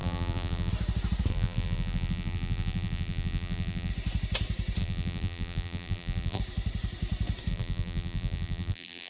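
Honda CT125 Trail 125's air-cooled single-cylinder four-stroke engine idling with an even, low putter, then switched off about eight and a half seconds in, cutting out suddenly.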